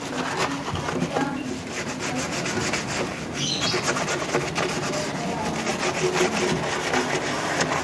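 A sponge scrubbing the sheet-metal front casing of an air conditioner's outdoor unit, a steady rough rubbing of rapid back-and-forth strokes. A single knock at the very start as the panel is set down.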